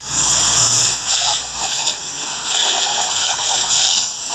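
A garden hose's jet of water hissing and splashing as it sprays into a Rottweiler's open mouth. The hiss starts suddenly just after the beginning and runs on, rising and falling in strength.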